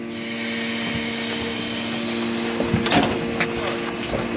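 Boat davit winch lowering a small rescue boat: a steady mechanical hum, with a high hiss that stops a little under three seconds in, followed by a clunk.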